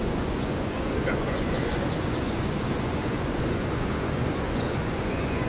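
Steady murmur of a huge crowd of pilgrims circling the Kaaba, with short high chirps scattered through it.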